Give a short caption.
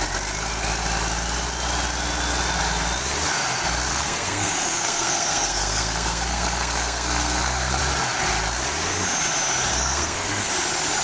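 Mitsubishi Fuso 6D22 six-cylinder truck diesel on a test run after repair, revved up and down.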